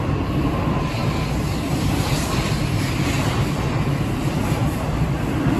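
N700 series 5000-number Shinkansen train departing and gathering speed close by: a steady rumble of wheels on rail with a rush of air along the passing cars.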